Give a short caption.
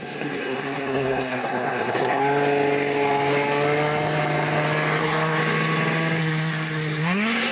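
Snowmobile engine revving hard and running at high speed. Its pitch climbs several times as it speeds up and holds a high steady note.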